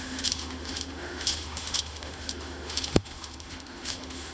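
Footsteps swishing through grass at a walking pace, with a single sharp click about three seconds in.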